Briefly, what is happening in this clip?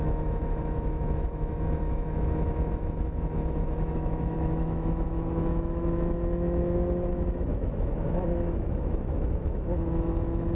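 1984 Suzuki GSX-R400 (GK71B) inline-four engine running under way at a steady cruise, with wind rush on the microphone.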